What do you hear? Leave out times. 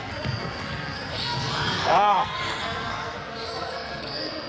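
Indoor basketball game sounds echoing in a large gym: a basketball bouncing on the hardwood floor, voices calling out, and sneakers squeaking.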